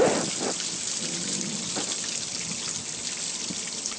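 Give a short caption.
Water from a hose spraying onto a gas grill: a steady hiss of spray, with water splashing and running off the metal lid and control panel.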